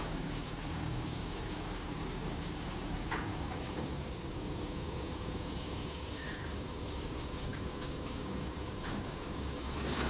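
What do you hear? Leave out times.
Automatic car-wash gantry running.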